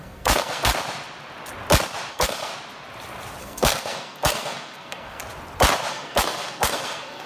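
Nine pistol shots from a single-stack 1911 fired on a practical-shooting stage, each followed by a brief echo: three pairs about two seconds apart, then three quick shots near the end.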